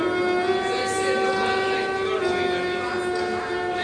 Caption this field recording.
Další nádražní ambient po dvou letech.